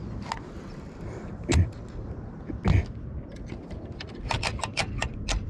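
Sharp, irregular clicks and taps from a fishing rod and baitcasting reel being handled close up: three single clicks spaced about a second apart, then a quick run of clicks about four and a half seconds in and a few more near the end.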